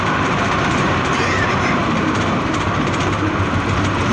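Steady engine hum with road and wind noise inside a bus cabin travelling at speed.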